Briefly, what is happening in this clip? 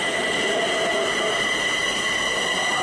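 Kaohsiung MRT Red Line metro train pulling into an elevated station.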